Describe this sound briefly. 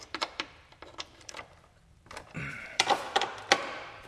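Steel sockets clinking in a tool chest drawer as they are picked out.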